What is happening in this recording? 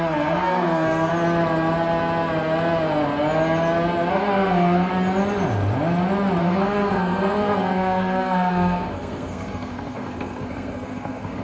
Sound effects > Other mechanisms, engines, machines
active start/ pause chainsaws in use cutting large pine tree at about 200 meters on wooded hillside. recorded with iphone sound app.
Logging, ChainSaw, Engines